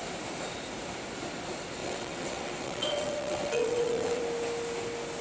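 Boston MBTA Blue Line subway train running, heard from inside the car: a steady rumble of wheels on the track. About three seconds in, a steady whining tone joins and holds as the train nears the station.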